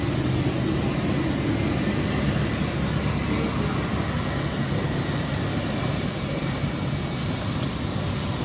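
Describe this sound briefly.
Boeing 787-8 jet engines running at taxi power as the airliner rolls onto the runway: a steady, even rumble.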